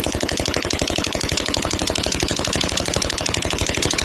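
Automatic gunfire: a machine gun firing one long unbroken burst at roughly a dozen rounds a second, in a night-time armed clash with tracer fire.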